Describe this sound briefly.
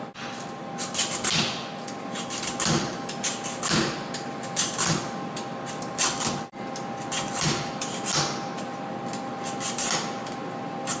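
Vegetable peeler scraping the skin off a butternut squash.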